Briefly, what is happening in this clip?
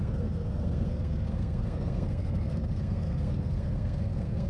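Big-block V8 engine of a Plymouth Satellite drag car running loudly at idle.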